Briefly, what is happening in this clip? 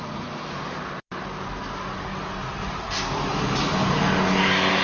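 A steady low mechanical hum with a few sharp clicks.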